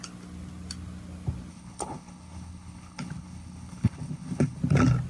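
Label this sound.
toy pieces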